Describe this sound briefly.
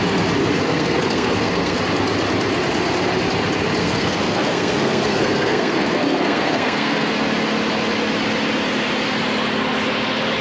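YGX218 wood chipper running loud, its electric motor and belt drive turning the cutter.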